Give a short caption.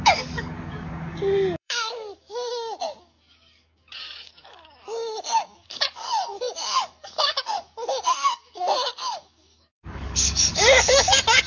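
Babies laughing.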